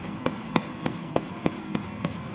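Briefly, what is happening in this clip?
Hands patting a ball of rice-flour bhakri dough flat on a flour-dusted stainless steel plate.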